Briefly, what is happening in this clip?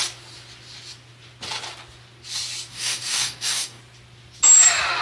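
Rubbing and scraping handling noise from a foam RC plane being turned and held: a run of short scraping strokes, a pause, a few more.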